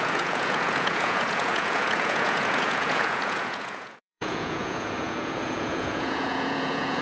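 Audience applauding steadily, fading out about four seconds in. After a brief silence, a heavy military transporter truck's engine runs with a steady drone.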